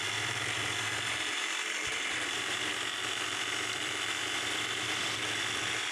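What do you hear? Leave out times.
Homemade cardboard diesel-engine model running on its small electric motor: a steady, engine-like mechanical rattle.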